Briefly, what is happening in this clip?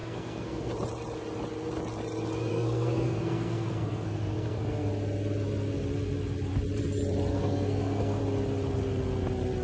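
Suzuki Bandit inline-four motorcycle engine under way, heard close up from the bike.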